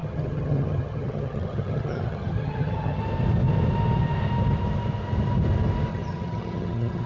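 Jet airliner's turbofan engines spooling up: a whine rises about two seconds in, then holds steady over a heavy low rumble.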